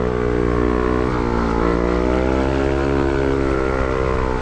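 Yamaha NMAX scooter's bored-out 195cc single-cylinder engine running hard under throttle. The revs climb as it begins, hold with a slight rise and fall, and drop just before the end.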